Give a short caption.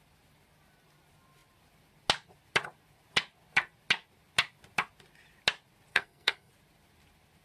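Cardstock being flicked and tapped to knock excess embossing powder off a stamped card.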